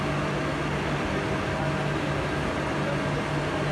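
Girth gear and pinion drive running, a steady mechanical hum with a low drone and a fainter steady whine above it.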